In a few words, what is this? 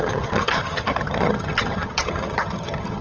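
skateboard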